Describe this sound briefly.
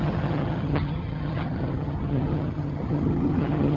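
Enduro dirt bike engine running hard along a dirt track, its pitch rising and falling as the throttle is opened and closed.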